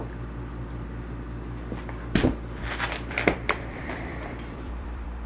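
Scuffling of a golden retriever and a kitten wrestling on a wooden floor: a sharp knock about two seconds in, then a quick run of scrapes and thumps, over a steady low hum.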